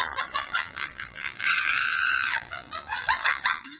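A woman's exaggerated comic crying: choppy, high-pitched sobs, a drawn-out wail a little before halfway, then more sobbing.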